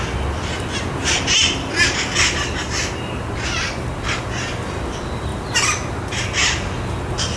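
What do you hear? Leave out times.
A flock of feral red-masked parakeets (cherry-headed conures) giving many harsh, screeching squawks in quick succession.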